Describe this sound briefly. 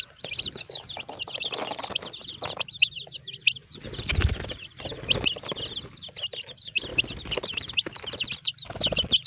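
A flock of young kampung chickens peeping constantly in quick, high cheeps. Wings flap and rustle again and again as the chicks hop about and climb onto a person's lap.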